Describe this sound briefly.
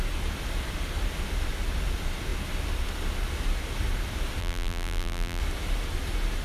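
Steady cockpit noise aboard a Boeing 777 freighter: an even hiss over a strong low rumble.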